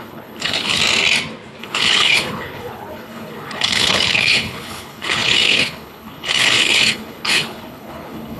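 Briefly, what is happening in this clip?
A flat metal file scraping along a thick white Vaigai-brand slate pencil, shaving off chalky powder. About seven rasping strokes with short pauses between them.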